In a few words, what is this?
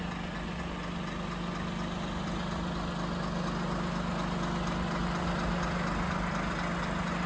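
truck engine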